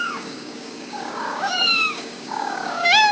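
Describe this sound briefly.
Ragdoll kittens meowing.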